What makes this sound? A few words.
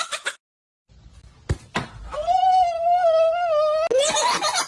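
baby laughter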